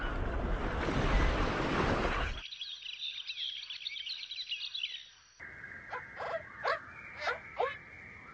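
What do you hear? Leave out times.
A string of short bird-sound clips.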